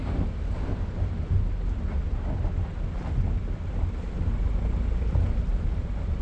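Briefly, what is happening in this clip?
Car driving slowly over snow and slush: a steady low rumble of engine and tyres, with wind buffeting the microphone outside the car.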